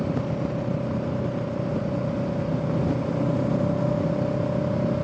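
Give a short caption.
Honda Rebel 500's parallel-twin engine running steadily at a cruise of around 40 mph, heard from the saddle with wind and road noise and a steady thin tone over the low hum.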